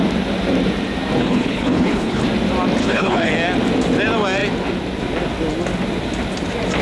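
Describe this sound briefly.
Steam locomotive blowing off steam, a steady hiss under a crowd's murmur.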